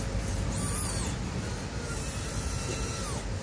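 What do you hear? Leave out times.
Small electric gear motors of a radio-controlled Bruder toy mini excavator whirring in several short runs of wavering pitch as the boom and bucket move.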